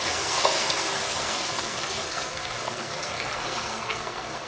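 Water poured from a plastic pitcher into a hot pan of frying chicken strips: a steady hiss that slowly fades.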